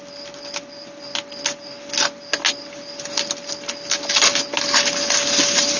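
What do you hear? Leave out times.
Plastic shrink wrap on a DVD box set being slit with a small cutter and peeled off.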